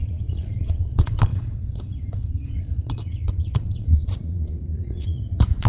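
A soccer ball kicked against a concrete curb, twice: each time a sharp thud of the foot striking the ball, then, about a quarter second later, the ball smacking into the curb.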